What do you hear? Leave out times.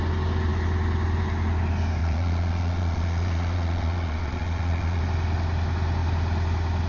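Diesel engine of an ACE hydraulic mobile crane running steadily under load while it lifts an overturned truck.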